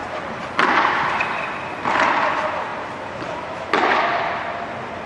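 Padel rally: three sharp pops of the ball off the rackets, about a second to two apart, each ringing on in the echoing indoor hall.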